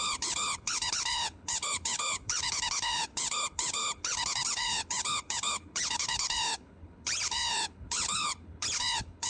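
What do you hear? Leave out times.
Rubber squeeze toys squeaking over and over.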